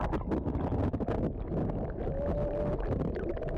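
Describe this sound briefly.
River water rushing.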